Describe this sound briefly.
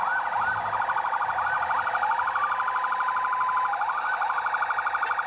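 Several vehicle sirens sounding at once, overlapping.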